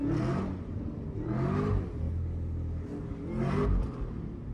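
Supercharged 6.2-litre V8 of a Chevrolet Camaro ZL1 1LE revving three times, the pitch rising with each rev, heard from inside the cabin.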